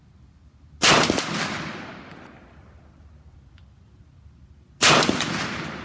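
Two single shots from a PSA KS-47, an AR-15-type rifle chambered in 7.62x39mm, about four seconds apart, each fading out in the echo of the covered firing line. A couple of light ticks follow the second shot.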